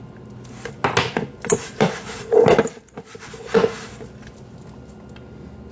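Stainless steel mixing bowl knocking and clattering as hands work vital wheat gluten dough in it: a handful of knocks and scrapes between about a half and three and a half seconds in, the loudest about two and a half seconds in, some of them with a brief metallic ring.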